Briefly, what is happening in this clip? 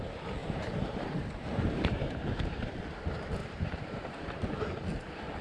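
Continuous ride noise from a fat bike rolling over packed snow: an uneven tyre rumble with a steady rattle and knocking from the bike.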